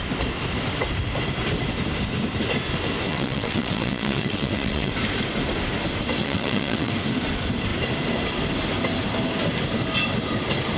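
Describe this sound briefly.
Electric multiple-unit commuter train passing close by, a steady loud rumble with wheels clattering over rail joints and a faint high whine.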